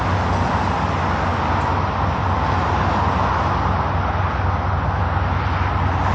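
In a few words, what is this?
rushing noise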